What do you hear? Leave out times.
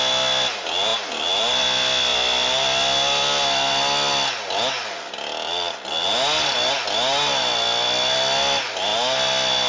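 Two-stroke chainsaw cutting through a stack of wooden boards.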